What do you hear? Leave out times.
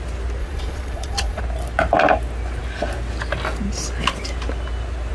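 Light handling sounds of a burlap-covered wreath frame and craft supplies on a tabletop: soft rustling with a few scattered clicks and taps.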